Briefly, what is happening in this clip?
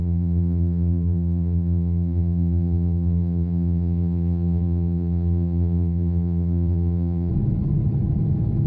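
Airliner's turbofan engines at high thrust during lift-off and climb, heard inside the cabin at a window seat.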